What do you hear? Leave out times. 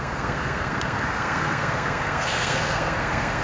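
Street traffic.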